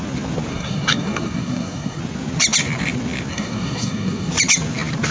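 A young myna being hand-fed makes two quick pairs of short, sharp, high-pitched sounds about two seconds apart, after a faint click about a second in, over a steady low hum.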